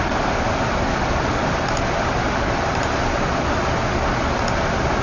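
A few faint computer mouse clicks, spaced a second or so apart, over a steady low hiss.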